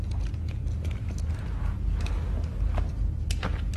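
Film room tone: a low steady hum with scattered faint clicks and rustles of small movements at a table.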